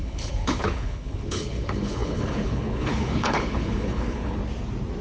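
A few short clinks and knocks of dishes and utensils being handled on a table, the loudest about three and a half seconds in, over a steady low rumble of room noise.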